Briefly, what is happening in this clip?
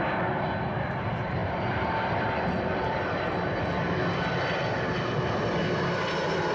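Airbus A310 twin-jet on short final passing low overhead, its engines a loud steady rush with whining tones whose pitch sweeps down and back up as it goes over.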